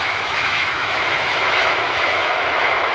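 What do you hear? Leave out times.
Airbus A319 jet engines and airframe rushing during the landing rollout as the airliner passes along the runway with its spoilers raised.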